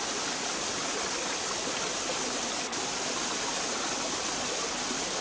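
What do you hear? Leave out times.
Running water of a stream, a steady, unbroken rush.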